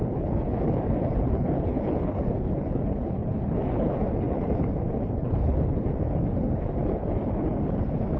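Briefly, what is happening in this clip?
Steady, heavy wind rush buffeting the microphone of a camera mounted on a hang glider in gliding flight.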